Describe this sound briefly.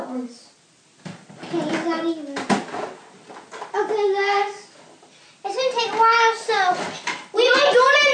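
Children's voices talking and calling out, too unclear for words.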